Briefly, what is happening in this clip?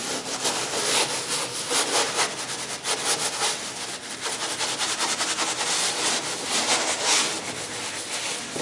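Glaze applicator pad and cheesecloth rubbing and dragging across a painted wall in a run of quick, irregular scrubbing strokes.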